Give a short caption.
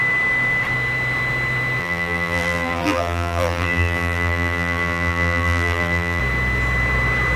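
Wanhao Duplicator 9 3D printer running its auto bed leveling routine.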